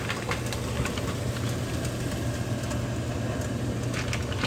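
Plastic bag around raw chicken breasts crinkling in short scattered bits, more of them near the end, over a steady low hum and a pot of water boiling on the stove.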